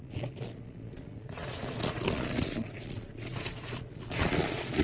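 White paper packaging crinkling and rustling as it is handled, starting about one and a half seconds in and coming and going unevenly, loudest near the end.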